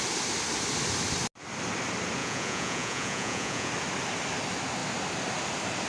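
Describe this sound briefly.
Waterfall pouring into a rocky pool.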